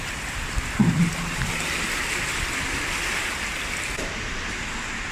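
River water rushing and rippling steadily through a concrete culvert, with a single dull knock about a second in.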